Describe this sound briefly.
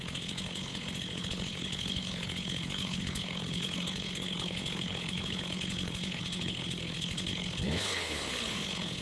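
A chainsaw idling steadily.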